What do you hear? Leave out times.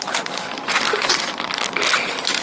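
Plastic packaging crinkling and rustling as it is handled and pulled open, with irregular sharp crackles.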